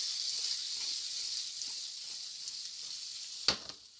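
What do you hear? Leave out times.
Button mushrooms sizzling in a frying pan in butter, water and lemon juice, a steady high hiss that slowly fades.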